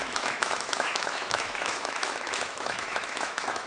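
Audience applauding, many hands clapping at once, easing off slightly toward the end.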